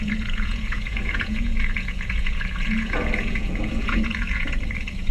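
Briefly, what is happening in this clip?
Water in a fish tank heard underwater: a steady bubbling, crackling wash with a low rumble.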